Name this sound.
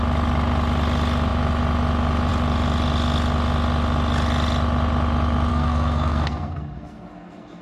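scroll saw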